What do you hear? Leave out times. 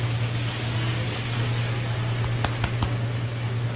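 Steady low hum under a constant hiss of indoor background noise.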